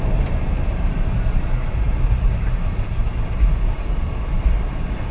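Steady low rumble inside the cockpit of a KC-10 Extender tanker as it rolls along the runway after landing: the wheels and airframe rumble over the runway with the jet engines running underneath.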